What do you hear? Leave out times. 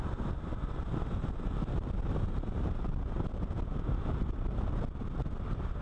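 Car driving at speed on a track, heard from a camera mounted outside low on its flank by the front wheel: steady road and tyre roar with wind rushing over the microphone.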